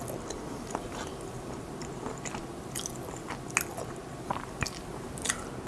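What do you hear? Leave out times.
A person chewing and biting mozzarella cheese–filled rice cakes, with frequent short, irregular mouth clicks.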